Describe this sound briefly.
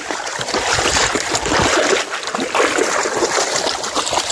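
River water splashing and lapping at the shore, with scattered small irregular clicks and knocks.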